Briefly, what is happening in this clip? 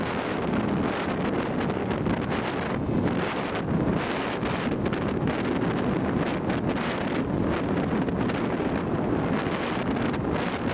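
Steady, loud wind rushing over a GoPro Hero2 camera mounted on the nose of a Skysurfer RC plane in flight, blended with the airframe's motor and propeller noise.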